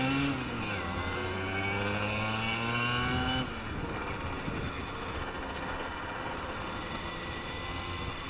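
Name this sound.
moped engine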